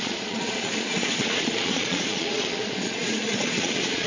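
Passenger coaches rolling past close by, their steel wheels running over the rails with a steady clatter.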